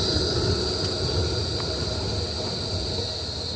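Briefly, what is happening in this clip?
Melbourne E-class low-floor tram rolling past at close range.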